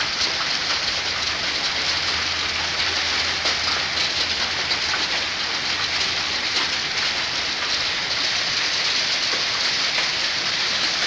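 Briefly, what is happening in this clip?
Hail and heavy rain coming down on a yard: a loud, steady hiss of falling water with many small hits of hailstones ticking through it.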